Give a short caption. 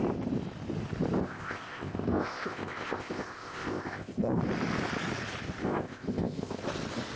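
Wind rushing over the microphone and skis hissing and scraping over packed snow during a fast descent, swelling and easing in waves with the turns.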